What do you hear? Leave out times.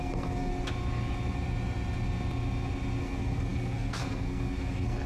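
Steady mechanical hum made up of several constant tones, like ventilation or machinery running. A few sharp clicks stand out over it.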